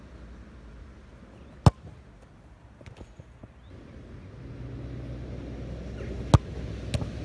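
A football struck hard off a cone with a sharp thud about one and a half seconds in, and a second ball struck near the end, followed shortly by a softer thud. A steady low rumble rises from about halfway.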